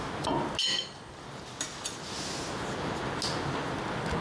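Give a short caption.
Serving tongs and a knife clinking and tapping against ceramic plates and a platter as food is served.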